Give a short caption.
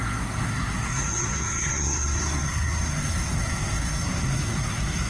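Heavy truck's diesel engine running steadily to drive the hydraulics of its Atlas knuckle-boom crane as it swings a load.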